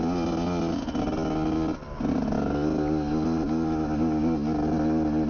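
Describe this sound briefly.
GPX Moto TSE250R's single-cylinder four-stroke engine running under load on a rocky climb, its exhaust fitted with a FISCH spark arrestor.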